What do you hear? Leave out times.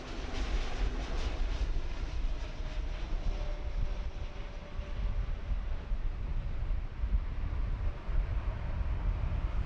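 Boeing 737 jet airliner on final approach and landing, its engines a steady rumble with a faint whine, under heavy wind rumble and buffeting on the microphone.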